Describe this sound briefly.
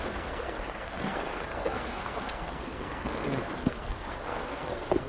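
Steady wash of water and wind with a few faint clicks and rustles of handling as a hook is worked out of a caught fish.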